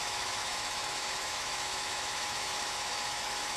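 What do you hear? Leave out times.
Movie projector running with a steady mechanical clatter and hum.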